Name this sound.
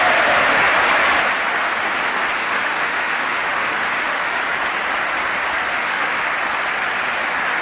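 applause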